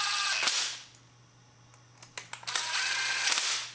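Cordless impact driver running in two bursts, the first stopping just under a second in and the second from under three seconds in until near the end. It is driving the T25 screws that hold the retaining clip onto a fuel rail.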